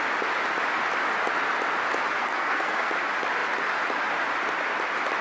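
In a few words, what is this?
applause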